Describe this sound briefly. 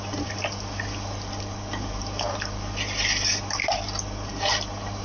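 Wooden spoon stirring thick curry in a clay pot.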